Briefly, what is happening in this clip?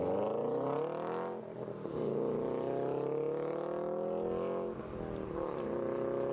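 Subaru Impreza WRX STI's 2.5-litre turbocharged flat-four, heard through a Corsa 3-inch cat-back exhaust with twin tips, accelerating through the gears. The note climbs in pitch, drops back at each upshift and climbs again, several times over.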